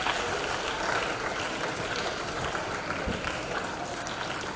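An audience applauding, a steady clapping of many hands.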